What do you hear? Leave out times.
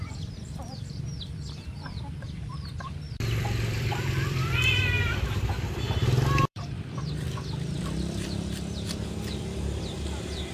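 Chickens clucking in a farmyard.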